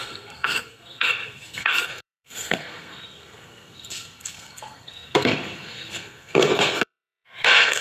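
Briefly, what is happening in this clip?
Food-preparation clatter in short spliced clips: sharp knocks and clinks of a knife on a wooden chopping board and of ingredients and utensils against a cooking pan, broken by several abrupt silences.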